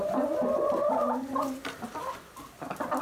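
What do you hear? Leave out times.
A flock of hens and roosters clucking and calling.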